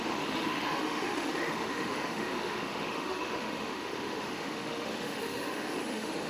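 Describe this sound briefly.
Votran city transit bus driving off, its engine and tyre noise steady.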